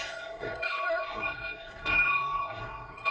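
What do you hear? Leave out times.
Southern Railway 2-8-0 steam locomotive No. 401 starting off.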